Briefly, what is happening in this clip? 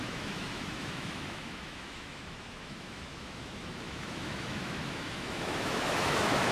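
Small Baltic Sea waves breaking and washing up a sand-and-pebble beach.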